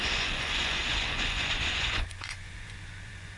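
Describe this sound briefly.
Wind and road rush in a moving car with the windows down.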